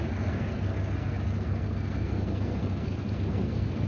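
A river boat's engine running steadily, heard from on board as a loud, even low drone.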